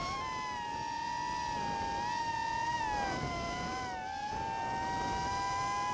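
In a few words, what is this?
quadcopter motors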